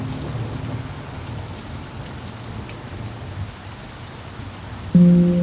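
Steady rain on a surface, with a low pan drum note ringing away during the first second. About five seconds in, a new low pan drum note is struck suddenly and rings on with its overtones.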